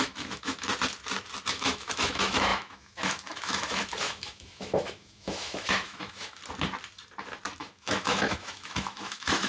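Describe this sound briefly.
A knife cutting through yellow plastic packing tape wrapped around a box, the tape crinkling and tearing with scraping clicks.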